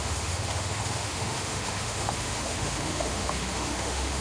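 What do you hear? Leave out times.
Small forest creek trickling steadily over logs and debris, a faint, even flow of water.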